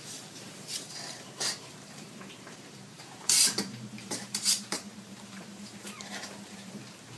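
Young kittens squirming on a blanket in a cardboard box: a few short scratching and rustling sounds, the loudest about three and a half seconds in.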